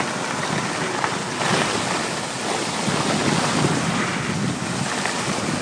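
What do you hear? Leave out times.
Wind noise on the microphone of a camera moving down a ski slope: a rushing hiss that swells and fades irregularly.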